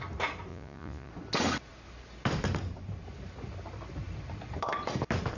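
Bowling ball rolling down a wooden lane with a low rumble, then a short, sharp crash of the ball hitting the pins about one and a half seconds in.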